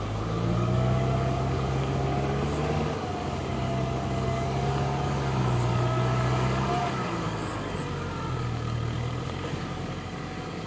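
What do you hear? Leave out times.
Kubota M6040 SU tractor's diesel engine running under load as it cultivates a flooded rice paddy, its pitch shifting up and down as the load changes. A few clusters of brief high ticks come and go.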